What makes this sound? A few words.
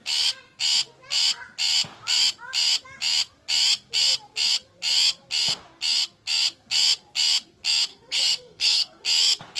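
shrike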